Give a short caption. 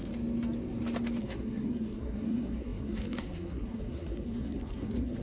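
Cabin noise inside an Airbus A320neo taxiing after landing: the engines at idle and the cabin air make a steady low rumble.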